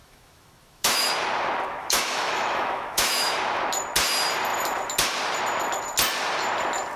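Ruger Lightweight Commander .45 1911 pistol firing Armscor 230-grain ball ammunition: eight shots about one second apart, starting about a second in. Each shot has a ringing tail.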